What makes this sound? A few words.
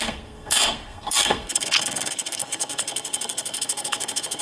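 ratchet wrench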